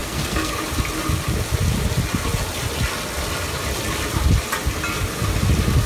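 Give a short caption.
Heavy rain pouring steadily, with gusts of wind buffeting the microphone.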